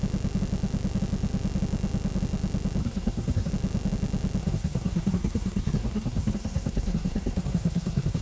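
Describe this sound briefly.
Steady low electrical buzz with a thin high whine over it: the playback noise of a blank stretch of videotape showing only snow.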